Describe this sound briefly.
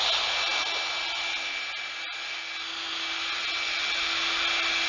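Ryobi electric polisher with a wool buffing pad running steadily on the painted back door of a Suzuki Wagon R, a motor whine at a steady pitch with loudness rising and falling as the pad is worked over the panel.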